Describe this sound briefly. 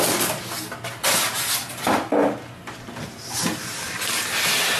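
Foam packing insert being pulled out of a cardboard box: rustling and scraping with a few sharp knocks.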